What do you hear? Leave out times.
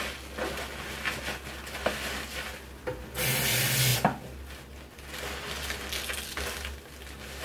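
A lathered bath sponge squeezed and squished in the hands, with wet squelching and the crackle of soap foam.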